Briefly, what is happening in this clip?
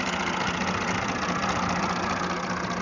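Massey Ferguson 240 tractor's three-cylinder diesel engine running steadily under load while pulling a ridger through soil.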